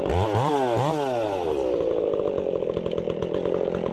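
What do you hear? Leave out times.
Gas chainsaw with a hand-filed square-ground chain running throughout, its revs rising and falling several times.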